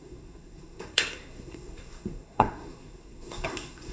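Dijon mustard squirted from a plastic squeeze bottle into a skillet: two short squirts about a second and a half apart, then fainter squeezing sounds near the end.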